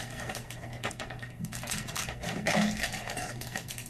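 Cardboard trading-card box and cello-wrapped packs being handled by hand: irregular light clicks and taps, with one louder knock a little under three seconds in.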